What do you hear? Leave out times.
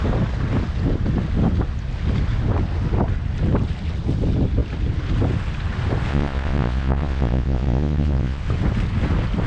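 Wind buffeting the microphone in a steady, gusty rumble, over choppy water washing against shore rocks.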